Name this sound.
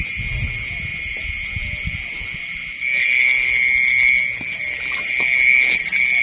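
insects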